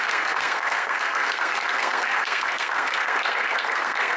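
An audience applauding steadily, with many hands clapping at once.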